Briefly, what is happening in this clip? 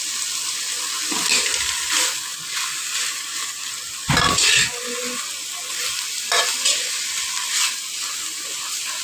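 Marinated beef pieces sizzling in a pot as the last moisture cooks off the bottom, with a spoon stirring and scraping against the pot several times.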